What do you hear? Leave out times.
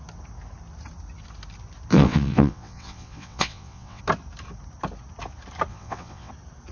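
Split firewood pieces knocking against each other as they are set one by one into a wooden bundling rack.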